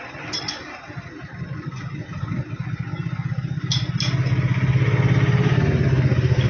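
A motor vehicle's engine swells and fades, loudest about five and a half seconds in, over a few sharp metallic clinks of a spanner on steel hydraulic fittings.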